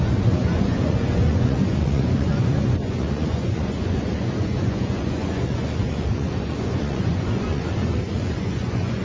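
Muddy floodwater torrent carrying debris, rushing past as a steady, deep rumbling noise that drops a little in loudness about two and a half seconds in.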